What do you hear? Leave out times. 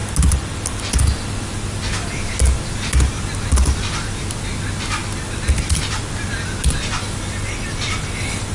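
Computer keyboard typing: single keystrokes pressed slowly and irregularly.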